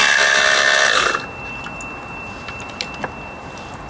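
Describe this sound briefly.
Water pump with a 3D-printed grey impeller, driven by a 12 V 775 DC motor, running flat out with a steady whine while water pours through the hose into a plastic jug.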